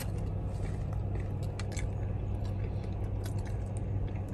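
A person chewing a mouthful of Italian hoagie, with faint small wet mouth clicks, over a steady low hum.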